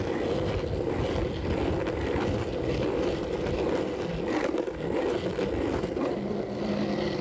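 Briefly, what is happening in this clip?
Skateboard wheels rolling steadily over asphalt, with frequent clicks and knocks as they cross cracks and seams in the roadway.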